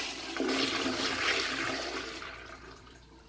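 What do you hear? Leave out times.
Gerber Ultra Flush pressure-assisted toilet flushing.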